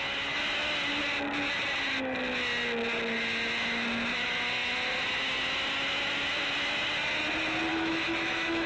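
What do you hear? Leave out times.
Racing motorcycle engine running hard at track speed under heavy wind rush on the onboard microphone.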